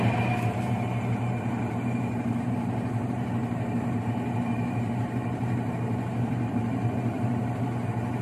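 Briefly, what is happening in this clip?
Electrolux LTE09 top-load washing machine running steadily in its spin cycle: a low motor hum with a whooshing drum above it. The machine has been repaired and is working again.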